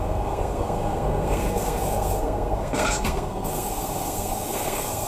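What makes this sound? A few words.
background noise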